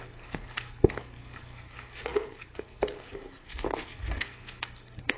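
Young Shetland sheepdog puppy rummaging in a cardboard box, chewing and tearing at loose cardboard: irregular crackles, scrapes and rustles.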